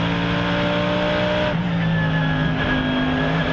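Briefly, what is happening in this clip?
Mercedes-Benz SLS AMG GT3's V8 heard from inside the cockpit, pulling hard at full throttle.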